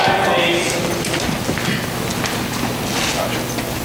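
Film-set room tone between a slate and the call of 'Action': a steady low hum with faint scattered clicks and shuffles, opening on the dying echo of the clapperboard's snap.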